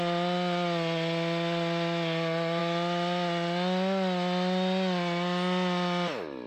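Two-stroke chainsaw with a lightweight 36-inch bar running at full throttle, cutting through a tree stump, its pitch steady with slight dips under load. About six seconds in the throttle is released and the engine note falls quickly toward idle.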